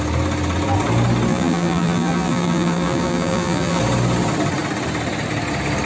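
Diesel engines running steadily: a Swaraj 744XT tractor's three-cylinder diesel and a JCB 3DX backhoe loader working alongside it. The low engine note strengthens about half a second in and drops back about four and a half seconds in.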